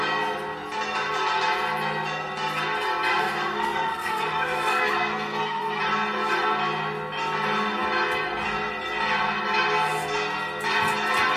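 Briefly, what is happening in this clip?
Church bells in a tower ringing a continuous peal, strike after strike overlapping over a steady low hum of the bells' sustained tones.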